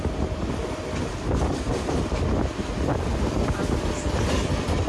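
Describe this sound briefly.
Mumbai suburban electric local train running along the track, heard from its open doorway: a steady rumble with the wheels clicking irregularly over rail joints.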